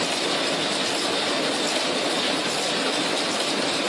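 Automatic through-hole insertion machine running, with a steady mechanical noise and no distinct strokes.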